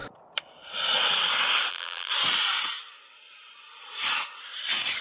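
Model rocket motor burning during launch: a rushing hiss for about two seconds, preceded by a sharp click. The hiss dies away and returns more briefly near the end.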